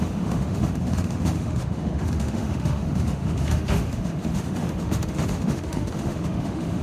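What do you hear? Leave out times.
Steady rumble of the Ffestiniog Railway gravity train's narrow-gauge slate wagons freewheeling downhill with no locomotive: steel wheels rolling on the rails, with a few sharper clicks.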